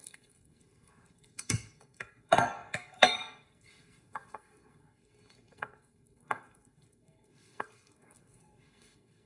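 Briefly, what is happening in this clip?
Metal wire whisk clinking and scraping against a ceramic bowl while whisking flour and water into a wet batter. The taps come irregularly.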